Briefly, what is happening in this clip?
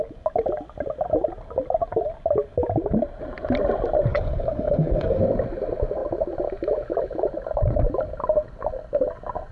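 Muffled underwater sound through a camera's waterproof housing: water gurgling and bubbling, with many short knocks and clicks.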